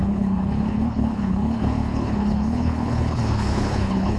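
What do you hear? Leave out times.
Kawasaki ATV engine running steadily as it is ridden over a muddy trail.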